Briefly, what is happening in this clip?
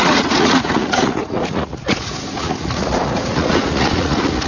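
Wind rushing over the microphone of a camera carried by a snowboarder riding downhill: a steady noisy rush with a few short knocks.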